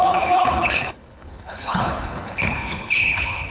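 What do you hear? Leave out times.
Live sound of a basketball game in a reverberant sports hall: players and coaches shouting, with a basketball bouncing on the wooden court.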